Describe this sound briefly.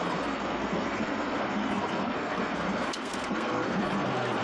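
Shallow stream water running and rippling steadily, with a few short sharp clicks or splashes.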